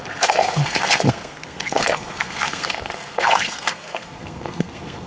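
Hands splashing and sloshing in shallow muddy water among plant stems, groping for fish, in several short spells of splashing.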